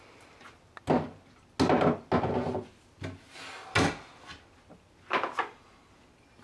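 A series of wooden knocks and thuds from things being handled around kitchen cabinets. The loudest come about one and a half seconds in and about three and a half seconds in, with a cluster of lighter knocks a second later.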